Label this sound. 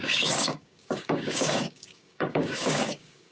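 hand plane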